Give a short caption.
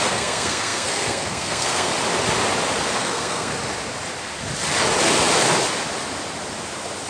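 Small ocean waves breaking and washing up onto a sandy beach.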